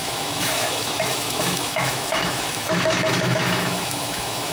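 Oil and a little chopped onion sizzling in a frying pan as a soffritto, with a few sharp pops and a louder stretch of sizzling about three seconds in.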